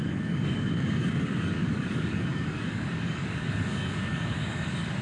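Jet airliner engine noise: a steady low rumble with a faint high whine above it.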